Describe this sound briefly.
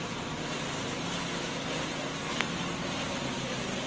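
Electric sander motor running steadily against a fibreglass speedboat hull, smoothing the filler-coated body before painting.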